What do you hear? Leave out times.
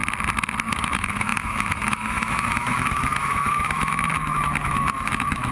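Racing kart engine at full racing speed, recorded from an onboard camera on the kart. Loud and continuous.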